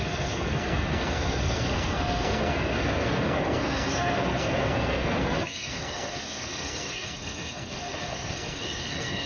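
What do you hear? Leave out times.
Enclosed autorack freight cars rolling past close by: a steady rumble of steel wheels on rail, with high-pitched wheel squeal coming and going.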